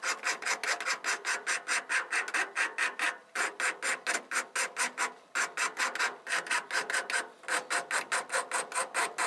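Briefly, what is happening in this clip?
Hand rasp shaping a wooden drawknife handle clamped in a vise.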